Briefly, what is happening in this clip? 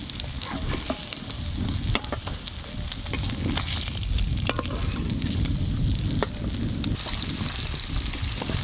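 Steady sizzling of food frying in hot oil, with scattered light clicks and scrapes.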